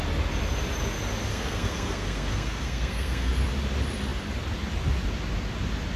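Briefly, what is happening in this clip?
Wind blowing, a steady rushing noise with a deep low rumble.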